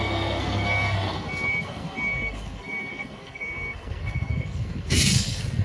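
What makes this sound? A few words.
crane truck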